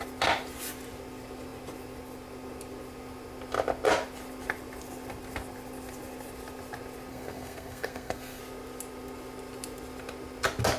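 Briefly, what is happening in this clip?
Small screwdriver and hands working on the metal back of a small CRT monitor: a handful of sharp clicks and taps spread out over a quiet stretch, with a faint steady hum underneath.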